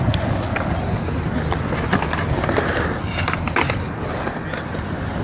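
Skateboard on concrete: a few sharp clacks as a rider steps onto and works the board, the loudest about three and a half seconds in, over a low steady rumble.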